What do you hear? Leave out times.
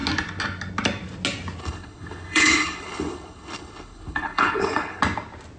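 Pliers tightening a brass toilet tank bolt: irregular metallic clicks, clinks and short scrapes with pauses between them.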